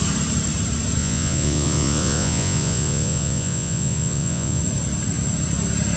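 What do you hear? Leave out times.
Steady low engine rumble, like motor traffic or an aircraft going over, with a thin high steady tone running alongside.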